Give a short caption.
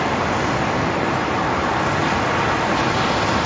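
Steady rushing of a distant Airbus A380's four jet engines as it rolls along a rain-soaked runway, blended with the hiss of spray and wind.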